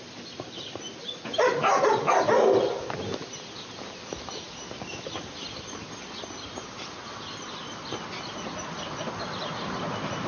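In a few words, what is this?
dog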